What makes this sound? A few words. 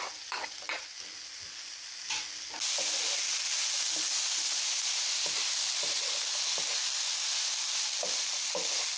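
frying pan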